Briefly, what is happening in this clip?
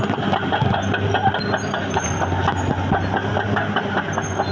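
Caterpillar D6R XL crawler dozer's diesel engine working under load with its tracks clattering, the engine pitch rising and falling a few times as it pushes through brush.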